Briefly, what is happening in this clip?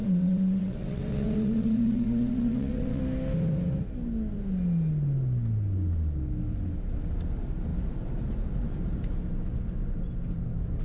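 Turbocharged Volkswagen Gol drag car's engine, heard from inside the cabin, making a full quarter-mile-style drag pass.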